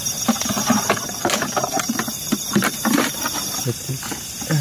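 A steady, fast high trill of night insects, with irregular rustling and crackling close by as leafy plants are pushed through and handled.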